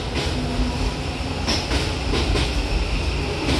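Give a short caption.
Odakyu 5000 series electric train heard inside the passenger car, pulling away and accelerating. The traction motor whine rises steadily in pitch over the running rumble.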